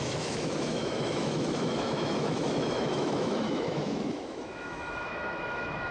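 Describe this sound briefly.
DJ class diesel-electric locomotive running at speed with its passenger train, engine and wheels on the rails making a steady rumble as it passes.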